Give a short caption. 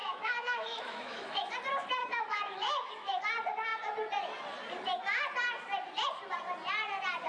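A young girl speaking loudly into a handheld microphone, delivering a Marathi speech with wide rises and falls in pitch.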